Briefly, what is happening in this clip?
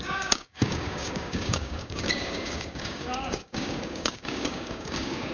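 Badminton rackets striking a shuttlecock in fast doubles rallies: sharp hits echoing in a large arena over crowd noise.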